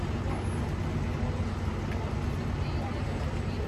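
Steady low rumble of road traffic, with people talking nearby.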